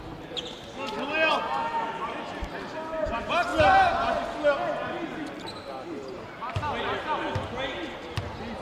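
A basketball bounced a few times on a hardwood court in a free-throw shooter's pre-shot routine, with faint voices in the gym behind it.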